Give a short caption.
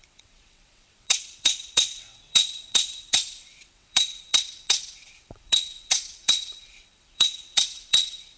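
A hammer striking a masonry chisel set on a concrete retaining-wall block: sharp metallic clinks with a ringing note, in quick sets of three, about seventeen blows in all, chipping at the block.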